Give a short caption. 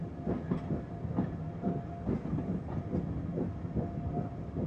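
Steam-hauled train pulling away, heard from a carriage window: the locomotive's exhaust beats and the wheels' clickety-clack come quicker and grow louder as the train gathers speed, over a steady hiss.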